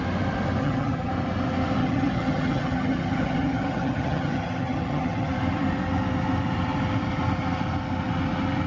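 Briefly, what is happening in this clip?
Yanmar 850 crawler combine harvester working a rice field: its engine and harvesting machinery run with a steady, unbroken drone.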